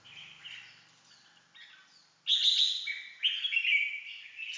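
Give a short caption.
Red-whiskered bulbul singing.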